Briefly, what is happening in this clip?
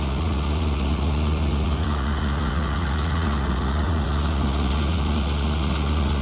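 Small rice combine harvester running steadily while cutting standing rice, heard from across the paddy as an even low engine drone and hum.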